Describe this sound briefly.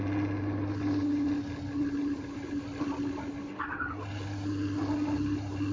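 Wood lathe running with a steady motor hum while sandpaper pressed against the spinning wooden bowl hisses.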